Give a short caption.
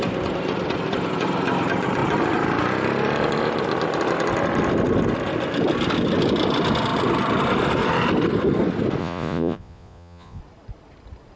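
Two small two-stroke scooter engines, a 1961 WFM Osa M50 and a 1984 Vespa PK 90, running at low speed with uneven revving, growing louder as they come closer.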